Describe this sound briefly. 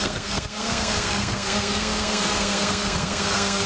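Farm machinery running steadily while grain pours from a gravity wagon into the hopper of a grain auger: a constant engine drone under the hiss of flowing grain, with a few brief dips in level.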